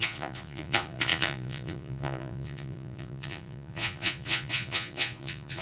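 Steel parts of a used-oil stove clinking and knocking together as they are fitted by hand: a series of sharp metal taps, thickest in the second half. A steady low hum runs underneath.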